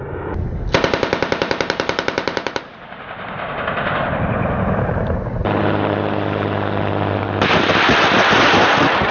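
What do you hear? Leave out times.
Helicopter-mounted machine guns firing long bursts of very rapid automatic fire, with tracer rounds.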